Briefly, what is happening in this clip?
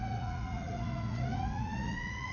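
Fire engine siren wailing, its pitch rising and falling slowly and unevenly.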